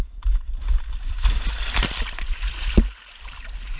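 Splashing and sloshing through muddy water in a flooded trench, with one sharp knock about three seconds in.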